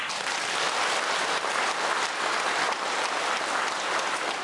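Audience applauding, a dense steady clapping that starts at once as the speech stops.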